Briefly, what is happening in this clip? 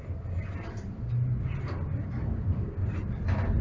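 Konstal 803N tram pulling away and picking up speed, heard from the driver's cab.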